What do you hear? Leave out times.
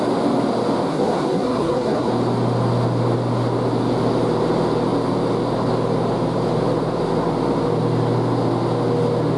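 Chiltern Railways Class 168 diesel multiple unit's underfloor diesel engines idling with the train standing at the platform.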